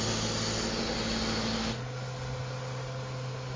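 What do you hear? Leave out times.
Heavy truck engine running loud and steady under strain.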